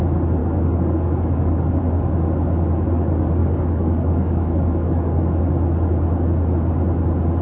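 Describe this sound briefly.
Steady cabin noise of a Boeing 737-700 in cruise, heard from inside the cabin: a constant low rumble of airflow and its CFM56-7B turbofan engines, with no change in pitch or level.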